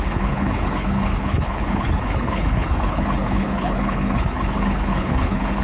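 Mobile crane's engine idling steadily, a low hum coming and going over the drone, with one sharp knock a little under one and a half seconds in.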